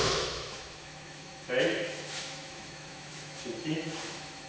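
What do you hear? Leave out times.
Roundhouse kicks striking a handheld kick shield.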